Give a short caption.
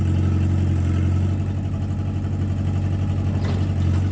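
Mini excavator's diesel engine running steadily while it digs through a debris pile, with a few sharp clanks and knocks from the bucket and debris.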